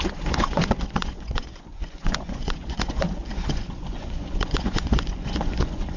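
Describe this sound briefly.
Hardtail mountain bike clattering down a rocky trail, heard through a pocket camera duct-taped to its handlebars: a constant irregular rattling and knocking of the bike and the loose camera mount over a deep rumble.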